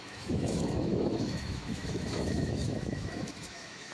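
Wind from a running Britânia BVT510 Turbo table fan buffeting the microphone at close range: a loud, uneven rumble that starts suddenly about half a second in and drops away near the end.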